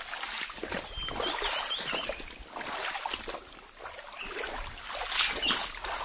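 Irregular splashing and sloshing of someone wading through a shallow rocky stream.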